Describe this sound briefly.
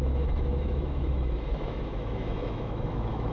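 Car cabin noise while driving.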